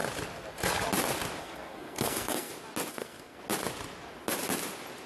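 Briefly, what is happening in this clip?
Aerial fireworks display.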